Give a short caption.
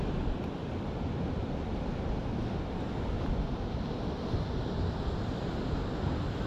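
Rough sea surf breaking and washing against the rocks below, with wind buffeting the microphone: a steady, loud rush of noise, heaviest in the low end.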